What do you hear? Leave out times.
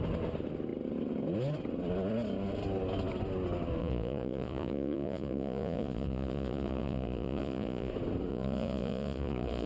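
A KTM 200 EXC's single-cylinder two-stroke engine, revving up and down continually under load while riding, heard from the rider's helmet.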